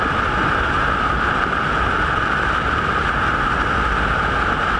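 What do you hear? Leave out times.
Engine drone and door wind inside a small propeller jump plane.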